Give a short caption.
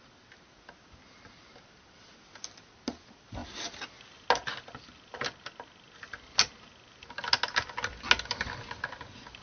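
Manual die-cutting machine being hand-cranked, rolling a die and felt between cutting plates through its rollers.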